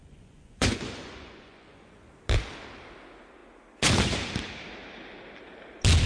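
Four gunshots, irregularly spaced one to two seconds apart, each with an echoing tail that dies away.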